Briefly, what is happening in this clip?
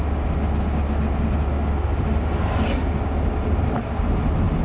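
Steady engine and road rumble heard from inside a car driving on a highway.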